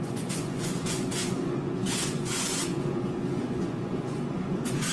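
Misto pump oil sprayer misting cooking oil onto frying pans in several short, uneven hisses, then a longer spray near the end. It is not spraying out right, which the owner puts down to the sprayer acting up and needing a clean-out.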